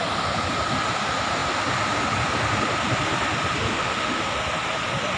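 Steady, even wash of sea surf on a sandy beach, with no single wave standing out.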